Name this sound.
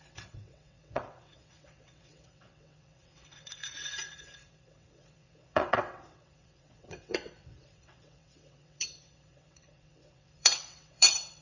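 cutlery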